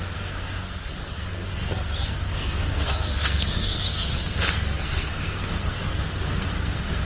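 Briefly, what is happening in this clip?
Outdoor ambience of birds chirping now and then over a steady low rumble.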